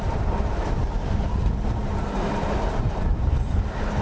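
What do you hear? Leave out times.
Victorian electric tramcar of the Snaefell Mountain Railway running along its track: a steady rumble of wheels on rail.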